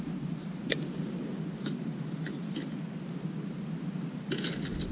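Clicks and ticks from a baitcasting rod and reel being handled: one sharp click about a second in, a few faint ticks, then a quick cluster of ticks near the end, over a steady low rumble.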